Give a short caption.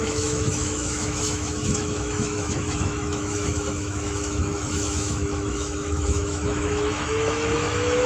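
Cabin running sound of a New Shuttle 1050-series rubber-tyred guideway train: a low rumble under two steady motor tones.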